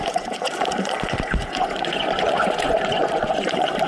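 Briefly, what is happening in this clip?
Underwater sound picked up by a camera below the surface: a steady rush and gurgle of water, with many sharp clicks scattered throughout.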